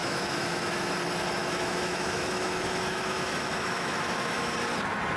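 Cabin noise of a 1978 Mercury Colony Park station wagon cruising at highway speed: its 460 V8 runs under steady road and wind noise, with a thin high whine on top. The whine cuts off about five seconds in.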